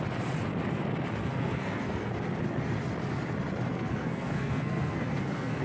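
Steady rush of wind over an action camera's microphone mixed with tyre and road noise from a Nami electric scooter riding at about 34 mph.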